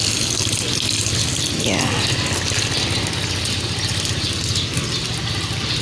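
Water poured by hand from a plastic scoop, splashing and pattering onto the leaves of a plant and the bare soil around it.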